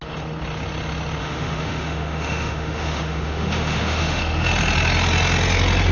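A motor vehicle's engine running, its low hum and noise building steadily louder through the second half.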